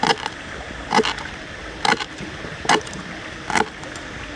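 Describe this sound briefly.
Cleaver blade striking a wooden cutting board while cutting garlic, chillies and green herbs.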